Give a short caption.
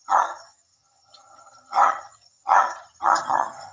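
A dog barking repeatedly: about a dozen short barks in quick clusters of two or three, with pauses between them.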